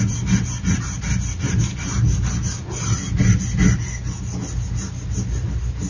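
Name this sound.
tongs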